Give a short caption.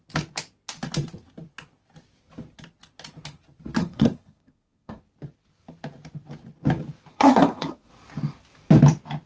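Plastic casing of a steam iron being handled and taken apart with screwdrivers.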